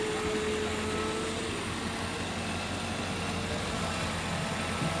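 Backhoe loader's diesel engine running steadily, with a steady higher tone over it that fades out about two seconds in.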